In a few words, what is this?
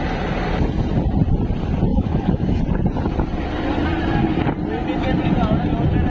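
boat engine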